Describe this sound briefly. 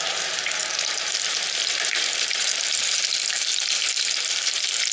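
Breaded grouse strips deep-frying in hot oil in a cast-iron skillet.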